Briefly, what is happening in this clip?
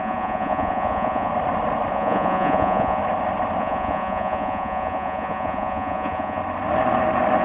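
Formula Vee racing car's air-cooled Volkswagen flat-four engine heard from the cockpit at racing speed, with wind rushing past.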